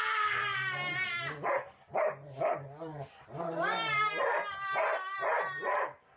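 A King Poodle howling with long drawn-out calls, at the start and again about four seconds in, between runs of repeated barks about two a second.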